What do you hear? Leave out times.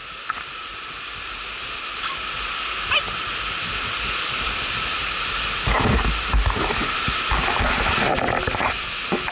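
Walking along a forest trail: footsteps and rustling of brush and leaves over a steady high hiss.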